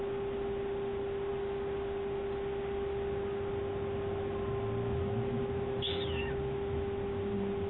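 A steady hum on one constant tone, with a short high squeak that falls in pitch about five and a half seconds in.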